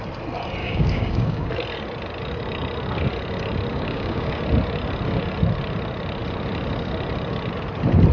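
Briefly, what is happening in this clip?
Wind rumbling on the microphone of a moving bicycle, with rolling road noise and irregular louder gusts.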